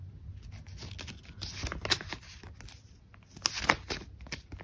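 Stiff, smooth release-paper sheets rustling and crackling as a handheld stack is leafed through, faintly, with louder handling about two seconds in and again near four seconds.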